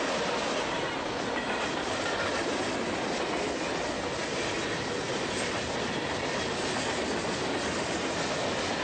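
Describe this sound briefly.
Freight cars rolling past close by, wheels running over the rails.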